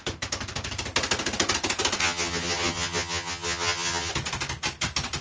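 Hot oil sizzling and crackling steadily in a frying pan, a dense rapid spatter of pops.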